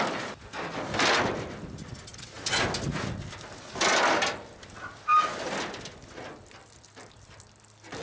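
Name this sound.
sheet metal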